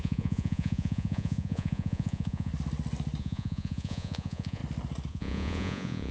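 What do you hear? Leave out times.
ATV (quad bike) engine running at low, even revs with a steady putter.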